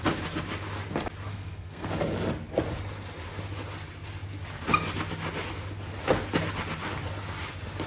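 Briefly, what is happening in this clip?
Wet fabric curtains being scrubbed, squeezed and lifted by hand in soapy water in a stainless-steel sink: irregular squelching and sloshing with scattered splashes.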